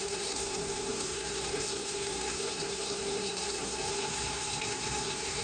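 A steady machine hum with an even hiss from a kitchen appliance, and a faint tick or two of chopsticks against a bowl.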